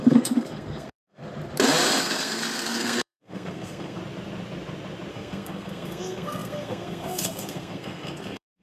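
Steel jar clinking onto an electric mixer grinder, then the grinder running for about a second and a half as it grinds mint leaves. After that comes a steady low hum, with a knife cutting through a raw onion on a cutting board near the end.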